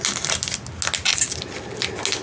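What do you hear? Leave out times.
Pokémon booster pack's foil wrapper being handled and torn open by hand, crinkling and crackling in quick clusters of small clicks.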